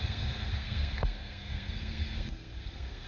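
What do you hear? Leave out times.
Honda CB400 Super Four's inline-four engine running at road speed, heavily overlaid by wind buffeting on a helmet camera.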